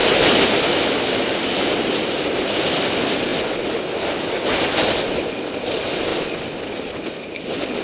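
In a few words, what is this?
skis on snow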